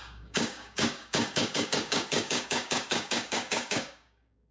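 Elite Force Glock 17 Gen4 gas blowback airsoft pistol firing on green gas. There are three spaced shots, then a quick string of about a dozen more at roughly five a second. Each shot is a sharp crack of gas and slide blowback with a short ring in the room. The shooting stops about four seconds in.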